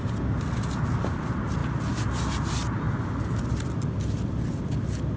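Scuffling and rustling in dirt and dry corn stalks as a trapped coyote is held down with a catch pole and handled, coming in bursts over a steady low rumble.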